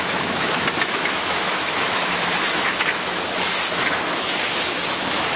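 Water rushing and wind buffeting the microphone on open water, with a steady low engine hum underneath, typical of a boat under way.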